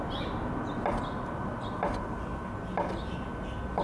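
A knife slicing rolled egg-noodle dough, its blade knocking on a wooden butcher-block board with each cut: five sharp knocks, about one a second.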